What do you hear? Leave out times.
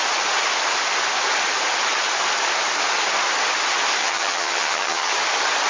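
Waterfall: water pouring and splashing in a steady, even rush with no change in level.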